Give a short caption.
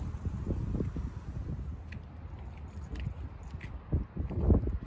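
Wind buffeting the microphone: an uneven low rumble that gusts up and down.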